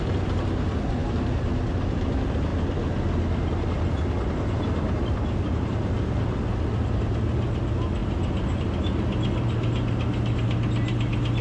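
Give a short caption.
Heavy diesel engines of military armored vehicles driving past at parade pace, a steady low drone: first a tracked amphibious assault vehicle and a tracked armored vehicle.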